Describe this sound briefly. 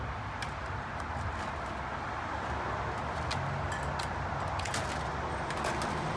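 Side cutters snipping through rain-gutter leaf-guard mesh.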